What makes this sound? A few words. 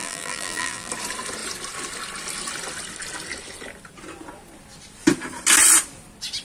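pouring water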